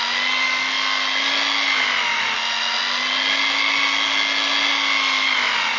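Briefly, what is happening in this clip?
Electric hand drill running under load as it bores a hole into the wall, its pitch dipping briefly a few times as the bit bites.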